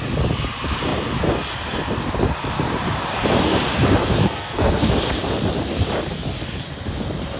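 Embraer E-Jet regional airliner taxiing close by, its two wing-mounted turbofan engines running at taxi power: a loud, steady jet rush with a low rumble and a hiss on top, starting abruptly and easing slightly near the end.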